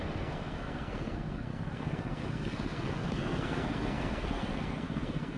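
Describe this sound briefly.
Small waves washing and breaking over a shallow reef flat.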